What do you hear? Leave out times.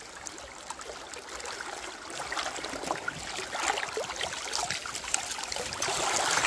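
River water rushing.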